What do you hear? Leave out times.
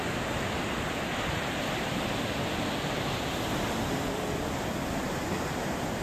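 Hill-torrent floodwater in spate after heavy rain: a steady, unbroken rush of fast, churning muddy water spilling over a low crossing.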